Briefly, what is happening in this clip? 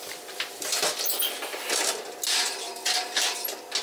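Kitchen handling clatter as a metal muffin tin goes into a gas range's oven: a series of clicks and knocks as the oven door opens and the tin goes onto the rack.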